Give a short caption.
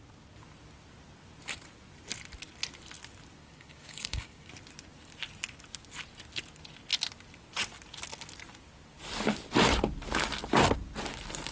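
Butter slime made with clay over slushy beads, squished and stretched by hand, giving little crunches and bubble pops.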